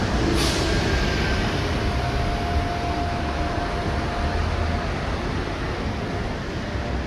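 City street traffic: a steady low rumble of vehicles on the road beside the sidewalk, easing off slowly, with a short hiss about half a second in and a faint steady whine for a few seconds after it.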